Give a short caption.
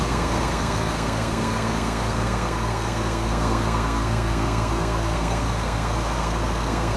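John Deere 7720 Titan II combine's six-cylinder diesel engine running steadily at idle, its first run after sitting since last fall, heard inside a steel machine shed.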